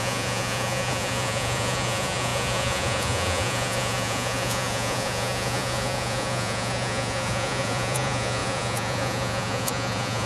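Car engine idling steadily under an even hiss, with a few faint clicks.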